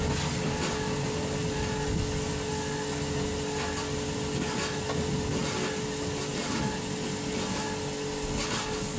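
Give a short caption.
Mobile fruit press machinery running with a steady hum and a regular ticking.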